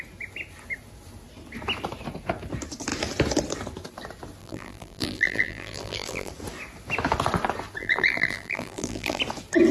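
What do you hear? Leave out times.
Ducklings and a gosling peeping: runs of short, high cheeps repeated throughout, over faint scuffling and rustling.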